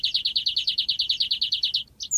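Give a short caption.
Male weaver (manyar) singing.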